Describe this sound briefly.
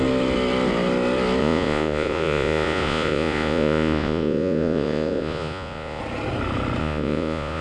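Yamaha WR-F single-cylinder four-stroke enduro motorcycle engine ridden hard off-road, revving up and dropping back again and again as the rider works the throttle and gears.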